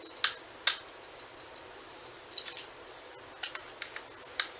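Light, irregular clicks and taps of small plastic parts being handled, about eight sharp clicks scattered through the few seconds: a TrackMaster toy engine's body being fitted back onto its chassis.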